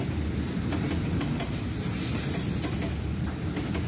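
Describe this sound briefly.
Container freight wagons rolling past at close range: a steady low rumble of steel wheels on the rails with a rhythmic clickety-clack over the rail joints.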